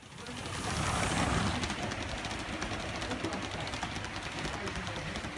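Gauge 1 live-steam model train rolling past close by: the coaches' wheels running on the rails, a steady rushing noise with rapid fine clicking, loudest about half a second in.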